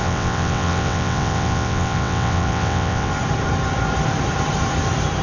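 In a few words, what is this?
machinery hum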